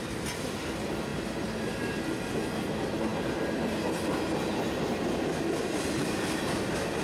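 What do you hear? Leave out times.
Freight train's covered hoppers, boxcars and tank cars rolling past close by at a steady speed: a continuous rumble of steel wheels running on the rails.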